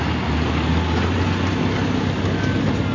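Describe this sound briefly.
Small-block V8 engine of a modified pulling tractor idling steadily.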